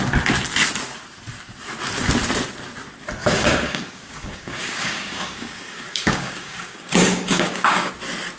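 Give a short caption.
A taped and plastic-wrapped cardboard box being handled and pulled open by hand.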